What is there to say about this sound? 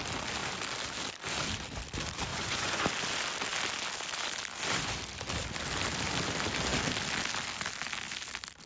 Sound effects > Objects / House appliances
papīrs / paper
Household objects for sound recognition game
household, item